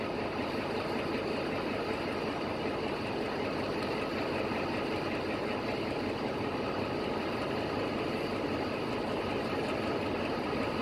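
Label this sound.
diesel locomotive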